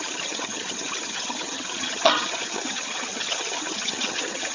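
Shallow running water flowing steadily past, with a single short knock about two seconds in.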